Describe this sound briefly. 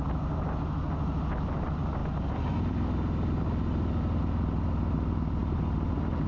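Harley-Davidson motorcycle engine running steadily.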